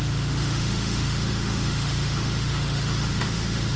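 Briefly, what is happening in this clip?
Steady low hum of a running motor, with a few faint clicks.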